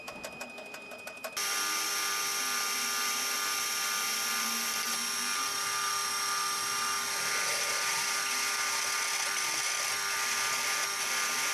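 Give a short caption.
Milling machine running with a steady whine of many tones while a twist drill bores into a metal plate.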